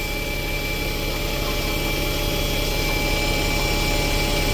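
Diesel bus engine idling steadily: a low, even rumble that grows slightly louder.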